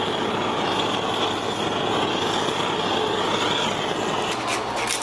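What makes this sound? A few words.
machine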